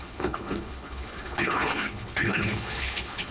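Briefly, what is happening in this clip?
Flatbread frying in oil in a wide black iron pan, sizzling, with a metal spatula scraping and knocking against the pan now and then.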